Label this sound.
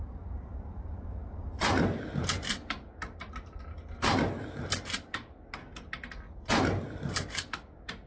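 shotgun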